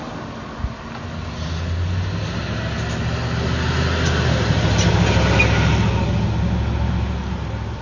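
A road vehicle passing by: its sound builds over several seconds, peaks about two-thirds of the way through and fades, over a steady low hum.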